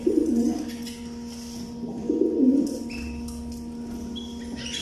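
A pigeon cooing three times in short low coos, with a few faint high chirps from a small cage bird and a steady low hum underneath.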